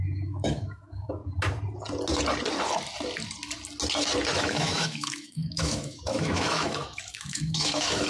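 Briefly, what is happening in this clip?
A perforated metal ladle stirring freshly watered-down chicken gravy in a metal pot.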